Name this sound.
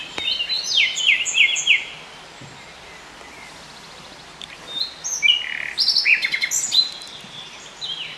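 songbird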